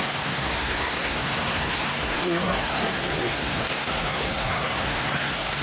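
An insect in the forest holding one steady high-pitched note over a background hiss, with a few soft footsteps on leaf litter.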